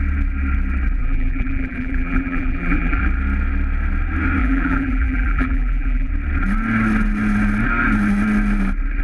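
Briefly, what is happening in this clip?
Small two-stroke single-cylinder engine of a Yamaha PW mini motorbike running under way, its pitch rising and falling several times as the throttle opens and closes.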